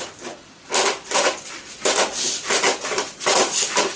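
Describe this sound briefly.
Silicone spatula pressing and scraping a buttery crushed-biscuit cheesecake base into a springform pan: a quick, irregular run of taps and scrapes.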